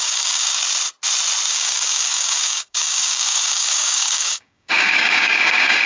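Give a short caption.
600-watt Silvercrest SSMS 600 hand blender with its chopper attachment running on turbo, its blade chopping hard chunks of parmesan in the plastic bowl. The noise breaks off abruptly several times.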